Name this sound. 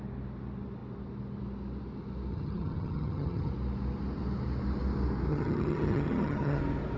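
vehicle engine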